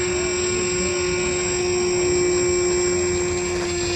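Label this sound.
model airplane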